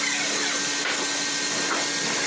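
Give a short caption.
Gravity-feed compressed-air spray gun hissing steadily as it sprays finish, with a steady machine hum underneath.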